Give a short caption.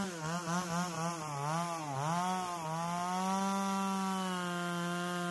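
Chainsaw running at high speed, cutting grooves into a log.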